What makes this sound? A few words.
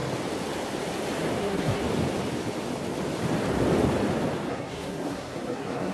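ocean waves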